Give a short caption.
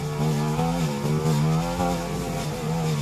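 Backpack brush cutter's small petrol engine running fast while slashing grass.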